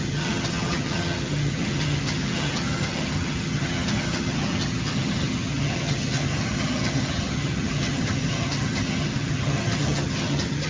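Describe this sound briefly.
Freight train passing close by: a ZSSK Cargo class 131 twin-unit electric locomotive goes past first.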